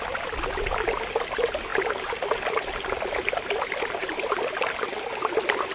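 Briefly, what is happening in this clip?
Water pouring steadily through a gap in a bamboo-screen fish trap into a woven basket, with a dense patter of many small fish leaping and splashing in the stream.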